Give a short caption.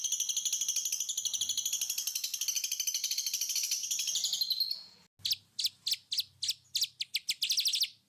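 Edited songbird calls used as a tutor recording for training songbirds.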